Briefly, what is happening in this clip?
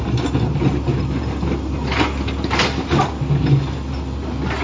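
Komatsu hydraulic excavator's diesel engine running steadily while the bucket digs in a flooded, stony pit, with frequent sharp clanks and knocks of the steel bucket against rock.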